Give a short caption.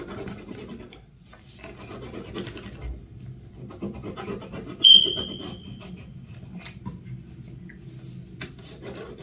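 A drawing tool scratching on paper in bursts of quick back-and-forth strokes as a shape is coloured in, with pauses between.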